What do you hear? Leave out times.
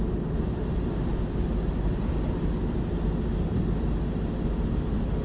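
Steady drone of road, tyre and wind noise with the V8 engine underneath, heard inside the cabin of a 2018 Ford Mustang GT cruising at highway speed on a wet interstate.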